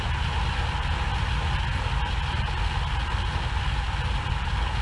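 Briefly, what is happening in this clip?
Steady drone of a Cessna 150's four-cylinder Continental O-200 engine in cruise flight, mixed with rushing airflow over a camera mounted outside the cabin.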